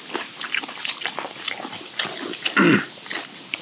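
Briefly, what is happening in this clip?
Close-miked chewing and crunching of steamed skate, its crunchy cartilage, and crisp bean sprouts and minari, with many small wet clicks and smacks of mouths eating.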